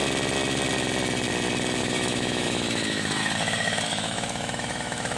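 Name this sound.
brush cutter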